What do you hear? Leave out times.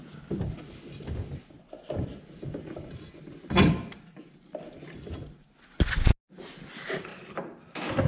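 Hand tools working on an EZ-GO golf cart's front steering as a replacement tie rod is fitted.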